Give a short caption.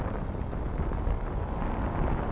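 Small two-stroke autocycle engines running along at parade pace, mixed with wind rushing over the microphone of the moving bike.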